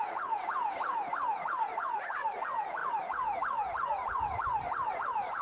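Alarm siren sounding a rapid, repeating falling yelp, about three to four wails a second, which cuts off abruptly near the end. It is the alarm of an evacuation drill.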